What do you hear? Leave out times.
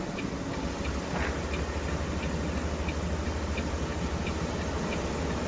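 Heavy truck's engine droning low and steady inside the cab while driving slowly.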